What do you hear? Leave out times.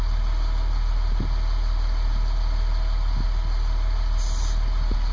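Ford F650 medium-duty truck's engine idling steadily.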